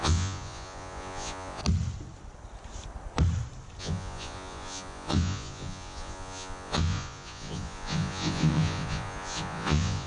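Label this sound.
axe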